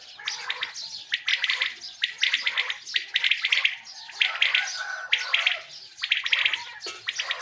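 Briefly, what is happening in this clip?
Caged caller quails calling over and over, several birds overlapping in quick runs of short, clipped notes, used as decoys to draw wild quail in for the hunt. Lower, more drawn-out bird notes run underneath.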